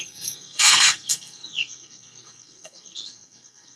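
Birds chirping in short falling calls, over a steady high-pitched tone. About a second in there is a short, loud clatter, the loudest sound here.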